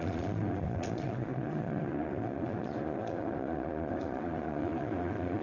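Steady low background rumble, with a few faint ticks.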